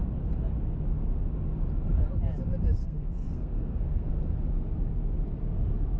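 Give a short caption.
Steady low rumble of a car at highway speed heard from inside the cabin: engine and tyre noise on the pavement.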